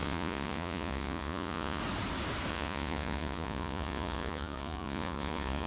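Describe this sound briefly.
The cars of CSX manifest freight M404 rolling past close by.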